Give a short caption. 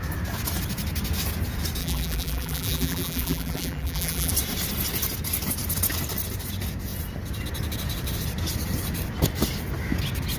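Knife blade scraping and carving polystyrene foam.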